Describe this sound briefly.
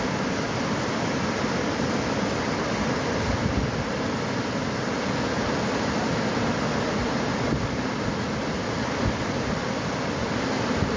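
Floodwater rushing in white rapids over a submerged embankment, a steady, unbroken noise.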